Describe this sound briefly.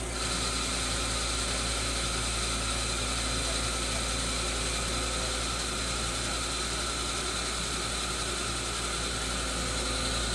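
JCB's diesel engine running under load.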